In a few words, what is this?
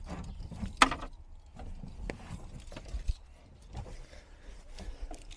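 car boot latch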